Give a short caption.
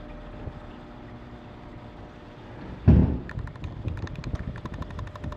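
A Maine Coon kitten scrambling on a quilted bedspread.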